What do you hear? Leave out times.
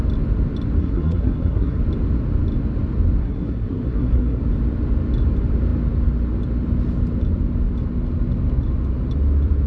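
A vehicle on the road: steady engine drone over a low road rumble.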